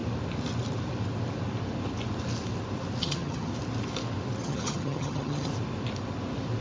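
A person chewing and biting a burger and fries, with scattered small clicks and rustles from handling the food and a louder rustle near the end. A steady low hum runs underneath.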